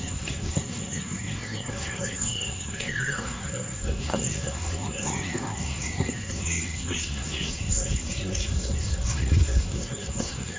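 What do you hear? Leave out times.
Outdoor ambience of scattered short bird chirps over a steady high-pitched buzz and a low rumble.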